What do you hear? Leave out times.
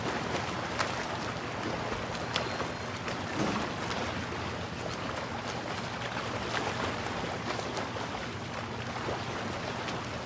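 Motorboat engine running steadily under wind and water rush, with scattered brief knocks.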